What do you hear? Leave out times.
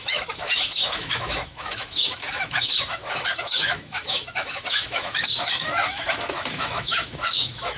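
Chukar partridges calling in a continuous chatter of short, rapidly repeated notes, with a few wing flaps as a bird flutters up.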